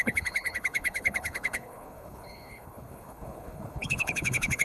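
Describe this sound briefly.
Whimbrel calling.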